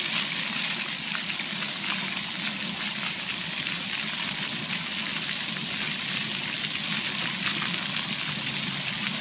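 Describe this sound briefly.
Splash-pad fountain jets spraying up and falling back onto wet pavement: a steady hiss of water.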